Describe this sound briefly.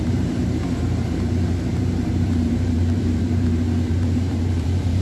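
A cruise boat's engine running steadily under way, a low drone with a constant hum, over the rush of water from the wake.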